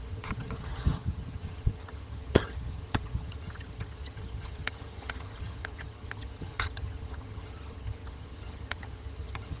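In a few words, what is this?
ambience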